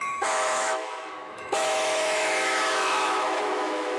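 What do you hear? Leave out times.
Sounder commuter train's cab-car horn sounding a chord of several tones.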